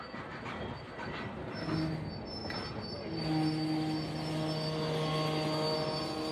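Diesel-era train moving, with a thin, high, steady steel-wheel squeal. A steady low engine hum comes in about two seconds in and firms up a second later as the sound grows louder.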